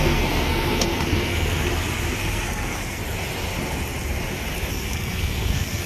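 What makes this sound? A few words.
traffic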